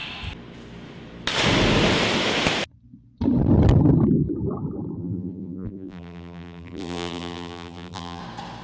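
A person jumps into an indoor swimming pool with a loud splash about one and a half seconds in, then the sound turns to a dull, muffled churning of water heard with the microphone underwater, and near the end lighter splashing as a swimmer surfaces.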